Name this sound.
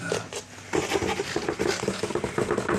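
cardboard box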